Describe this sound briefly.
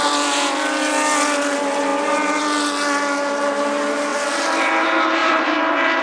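Several racing six-cylinder inline engines at full throttle, their pitch rising and falling as the cars accelerate, brake and pass one another.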